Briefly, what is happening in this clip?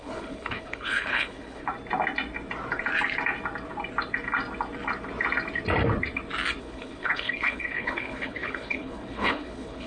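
Household handling sounds: scattered light clicks and taps.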